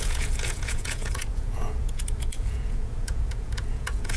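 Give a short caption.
Irregular small clicks and taps of a precision screwdriver working out the small screws that hold a laptop's heatsink, over a steady low hum.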